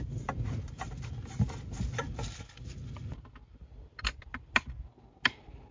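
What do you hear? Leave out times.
Threaded steel well pipe being joined and tightened with pipe wrenches: irregular metallic clicks, knocks and scrapes of the wrench jaws and fittings on the pipe.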